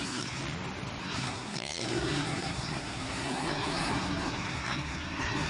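Four-stroke 450cc motocross bikes racing over jumps, their engines revving up and down over a steady rushing background. There is a short sharp burst about one and a half seconds in.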